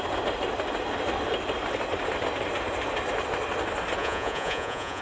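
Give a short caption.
Steam-hauled passenger train, double-headed by the tank locomotives C11 325 and C12 66, passing.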